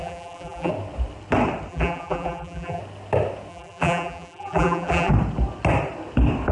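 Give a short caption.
A soccer ball juggled with bare feet.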